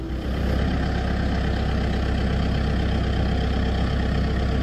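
Kubota farm tractor's diesel engine running steadily at close range. It sets in about half a second in.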